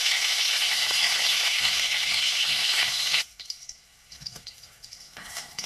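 Oil sizzling loudly in a metal kadhai as whole small eggplants roast in it. The hiss cuts off abruptly about three seconds in, leaving a much quieter sizzle with a few light knocks as a wooden spatula turns the eggplants near the end.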